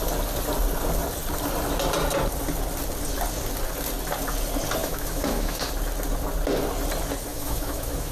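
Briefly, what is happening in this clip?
Broth with rice boiling steadily in a wide steel paella pan over a wood fire, with occasional sharp crackles from the burning wood. This is the rice's first boil, with the fire kept strong to spread the rice through the broth.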